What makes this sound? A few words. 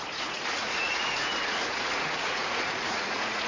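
audience applause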